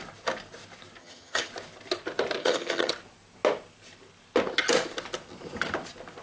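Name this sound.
cordless drill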